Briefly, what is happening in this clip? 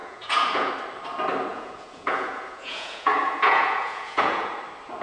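Loaded barbell repeatedly touching down on wooden boards held on a bench-presser's chest during close-grip board presses.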